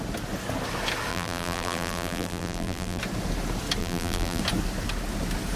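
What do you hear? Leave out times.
A four-wheel-drive's engine running steadily as the vehicle fords a river, with water rushing and sloshing against the body, heard from inside the cab. Occasional light ticks sound over it.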